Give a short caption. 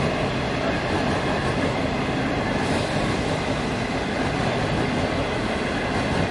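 A locomotive-hauled passenger train passing close by, its green passenger coaches running over the rails with a steady, loud noise of wheels on track.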